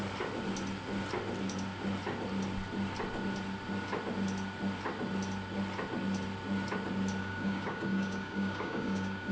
Strekkerweg, Amsterdam, Nederland - Wasted Sound Construction site
Noord-Holland, Nederland